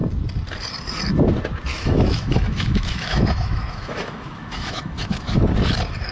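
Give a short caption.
Steel pointing trowel (tuck pointer) scraping and pressing sand-and-cement mortar into a brick bed joint in irregular strokes, with gloved hands rubbing close to the microphone.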